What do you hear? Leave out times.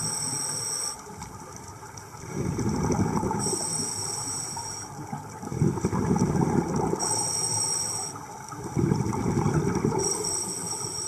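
Scuba diver's regulator breathing heard underwater.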